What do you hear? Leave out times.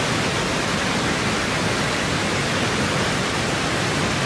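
Water rushing over a low concrete weir and across rocks: a steady, unbroken rushing with no change over the whole stretch.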